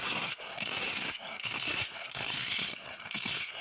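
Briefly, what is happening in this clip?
Wood lathe spinning a palm-wood blank while a hand-held flat chisel cuts into it: a loud scraping rasp that comes and goes in repeated strokes as the tool is worked along the piece.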